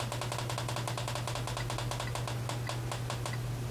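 A computer mouse button clicked rapidly, about eight quick clicks a second for some three and a half seconds, the clicks spacing out and stopping shortly before the end.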